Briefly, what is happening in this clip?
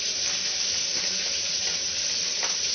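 A steady high-pitched hiss, with a few faint clicks.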